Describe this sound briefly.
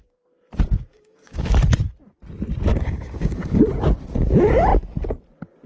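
Close handling noise from inside a zippered bag: a zipper, rustling fabric, scraping and knocks as a hand rummages among the LiPo battery packs.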